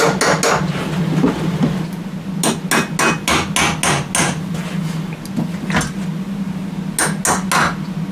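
Hammer tapping concrete wedge-anchor bolts, with washer and nut on top, down through a theater seat's steel floor plate: sharp metal-on-metal taps in quick runs of about three or four a second, with pauses between the runs.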